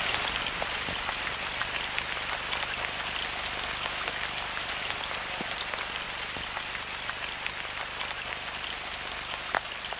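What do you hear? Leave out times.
Steady rain falling, a dense hiss made of many small drop ticks.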